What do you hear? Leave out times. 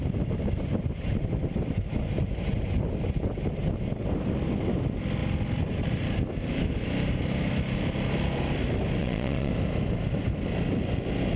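Ducati Multistrada 1200S's 1198 cc L-twin engine running at road speed, mixed with a steady rush of wind over the bike-mounted camera.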